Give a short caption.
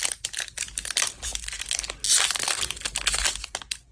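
Plastic wrapper of a Panini Mosaic basketball trading-card pack being torn open and crinkled by hand, in crackling spells with short pauses between them.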